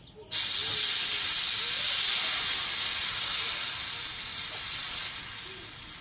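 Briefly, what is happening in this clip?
Rice batter hitting a hot, oiled iron pan.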